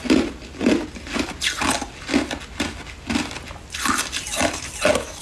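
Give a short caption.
Hard ice being bitten and chewed close to the microphone. A few faint crunches come first.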